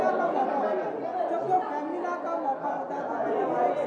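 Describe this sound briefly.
Several people talking at once, overlapping chatter with no single voice standing out.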